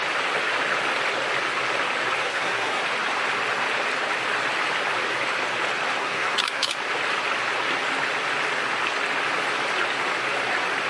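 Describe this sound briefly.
Steady rush of running water, even and unbroken, with one brief click late on.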